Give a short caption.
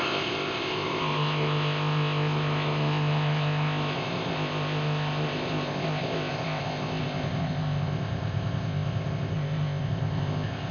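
Small boat's outboard motor running steadily under way.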